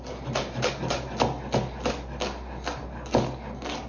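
A Chinese cleaver chopping green onions on a wooden cutting board: a steady run of knocks of the blade on the wood, about three a second.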